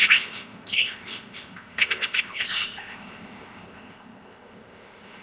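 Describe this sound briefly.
A flock of budgerigars chattering, with many short, high chirps and squawks throughout.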